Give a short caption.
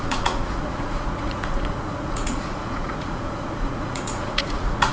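A computer mouse clicking a few times, mostly in quick pairs, over a faint low hum.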